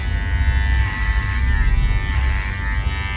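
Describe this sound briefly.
Electric hair clipper fitted with a number 2 guard buzzing steadily as it cuts short hair.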